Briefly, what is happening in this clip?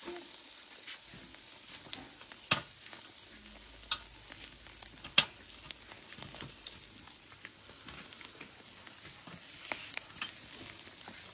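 Chicken and sausages sizzling and crackling over hot charcoal on a kettle barbecue grill, with several sharp clicks of metal tongs on the grate as the pieces are turned.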